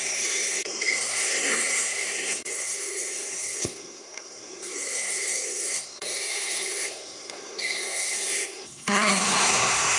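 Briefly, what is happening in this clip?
A power tool runs in about seven short bursts of steady pitch.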